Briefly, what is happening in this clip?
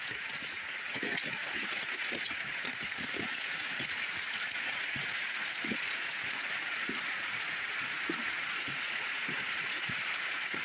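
Steady rain falling, an even hiss.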